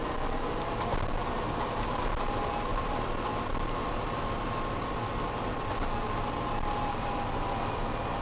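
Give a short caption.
Wheel loader's diesel engine running steadily under load while pushing snow, heard from inside the cab.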